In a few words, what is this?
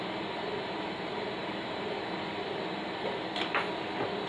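hiss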